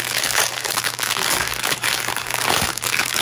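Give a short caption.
Clear plastic bag of diamond-painting drills crinkling and rustling as it is handled and opened. The crackling is dense and busy.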